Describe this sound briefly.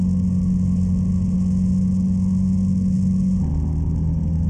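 A 1996 Honda Transalp's V-twin engine running steadily at cruising speed, with a light hiss of wind.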